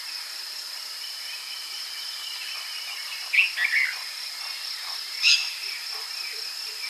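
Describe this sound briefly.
Natural ambience of scattered bird calls and chirps.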